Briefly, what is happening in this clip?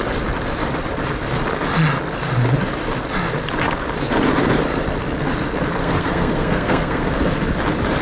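Steady rushing ride noise of a fat bike going down a snowy trail: wind on the action-camera microphone mixed with the studded tyres rolling over the snow, with a few brief louder jolts.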